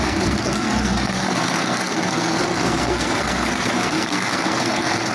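Loud, steady din of a large street crowd, a dense wash of noise with no single voice standing out.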